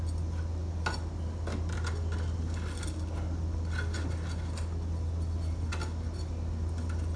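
Metal tongs clinking and scraping against an air fryer basket's wire mesh rack as chicken wings are turned over: a few scattered sharp clinks over a steady low hum.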